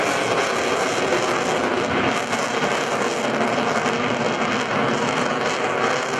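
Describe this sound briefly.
Boeing F/A-18 Hornet jets with twin turbofan engines flying past, their jet noise loud throughout with a sweeping, phasing whoosh.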